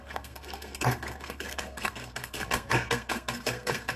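Whisk with orange silicone wires beating egg yolk into whipped egg whites in a stainless steel bowl: rapid, uneven clicking and tapping on the metal, sparse at first and getting busier and louder after about a second and a half.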